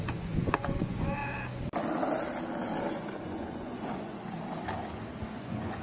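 Skateboard on a concrete road: wheels rolling with several sharp clacks of the board, the loudest near the end. A short pitched call, like a bird's, sounds about a second in.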